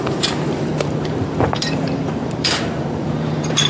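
Scattered light metallic clinks and rattles of hardware cloth and wire mesh being handled and pushed against a rebar armature: a handful of separate short clicks, the loudest about two-thirds of the way in.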